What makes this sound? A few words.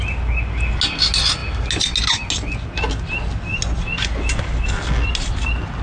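metal clinking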